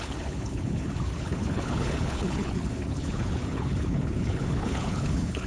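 Steady low rumble of wind and water noise on the microphone aboard a boat at sea.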